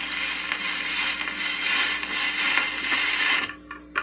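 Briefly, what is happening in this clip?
Automatic record changer of a 1961 Arvin phonograph cycling between sides of a 78 rpm record set.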